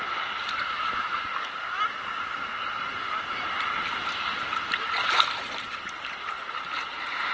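Sea water sloshing and lapping against a camera held right at the water's surface, with one louder splash about five seconds in.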